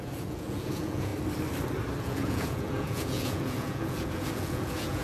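Steady low rumble of background noise in a crowded indoor market.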